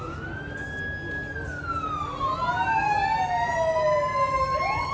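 Emergency-vehicle sirens wailing: two slow rising-and-falling wails overlap out of step, one sweeping down while the other climbs, over a low background hum of the street.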